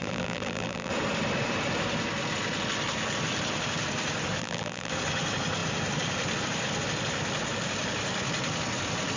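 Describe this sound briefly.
John Deere S660 STS combine's diesel engine running steadily, with a thin high-pitched whine held over the drone.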